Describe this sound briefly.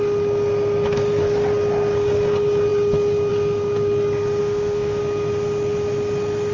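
A steady electrical hum, one held tone with overtones.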